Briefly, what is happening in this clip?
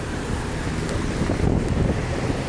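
Road traffic at a city intersection: car engines running and cars passing.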